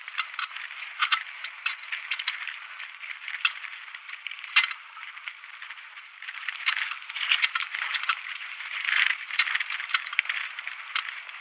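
Downhill mountain bike rattling over a rough dirt trail: a constant clatter from the bike and its knobby tyres on the ground, with many sharp clicks and knocks from bumps.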